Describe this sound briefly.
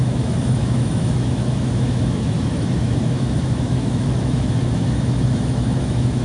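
Cabin noise of a Cessna 208B Grand Caravan EX in flight: its single turboprop engine and propeller make a loud, steady low drone over a rush of air.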